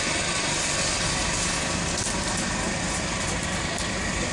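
A few light clicks of thin bamboo strips being woven by hand into a mat, over a steady background hum.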